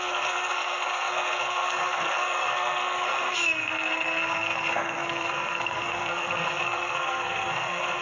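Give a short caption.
Electric cut-off saw with an abrasive disc, its motor running steadily with a continuous whine.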